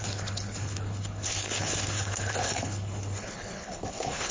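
Cardboard shipping box and its packaging being pulled apart and torn by hand: irregular bursts of crinkling and tearing, with a sharp crack about three and a half seconds in.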